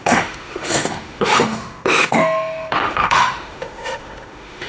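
Sliced leek being scraped off a wooden cutting board into a bowl with a knife: several scrapes and knocks, and the bowl rings briefly after a knock a little past two seconds in.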